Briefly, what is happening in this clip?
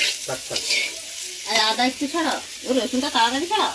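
Raw mutton being worked by hand in a steel bowl as oil is poured over it for a marinade: wet, sticky squelching and crackling of the meat.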